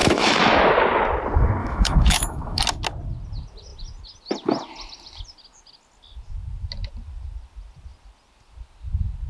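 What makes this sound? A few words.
rifle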